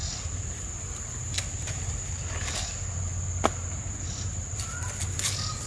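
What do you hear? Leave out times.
Insects droning at a steady high pitch, with scattered sharp clicks and a few short bird calls.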